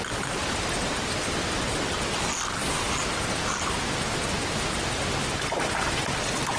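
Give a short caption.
Scattered small clicks and knocks of fishing rods and tackle being handled in a small boat, over a steady low rumble.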